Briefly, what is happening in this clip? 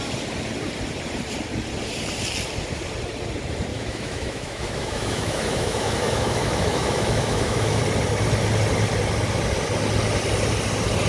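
Ocean surf breaking and washing in white water, with wind on the microphone.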